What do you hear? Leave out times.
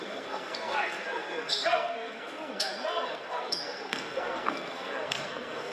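Indistinct voices of players and spectators echoing in a gymnasium, with a basketball bouncing on the hardwood floor now and then as sharp knocks.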